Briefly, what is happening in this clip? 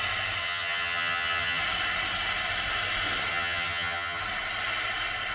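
Steady machine noise.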